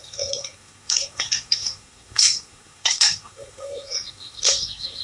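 Scissors snipping a small piece of paper: several separate short snips as a leaf shape is cut out.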